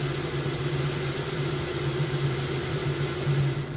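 Lionel O-scale GE U-33C locomotive's two motors and geared trucks running on a test stand: a steady electric whir and hum with a hiss of gear and roller noise, with something up front rubbing. The high hiss cuts off just before the end.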